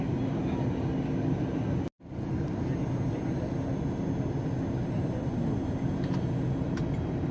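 Steady engine and airflow noise of an airliner heard inside the cabin, a dense low rumble with a faint steady hum. It cuts out abruptly for a fraction of a second a little over one and a half seconds in, then resumes unchanged.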